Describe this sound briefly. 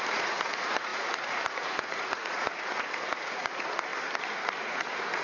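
Audience applauding steadily, with individual sharp claps standing out.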